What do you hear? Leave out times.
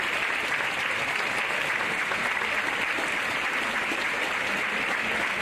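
Theatre audience applauding: dense, steady clapping that holds at the same level throughout.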